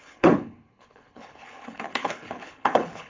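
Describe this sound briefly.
Cardboard packaging being handled during unboxing: box flaps opened and contents shifted.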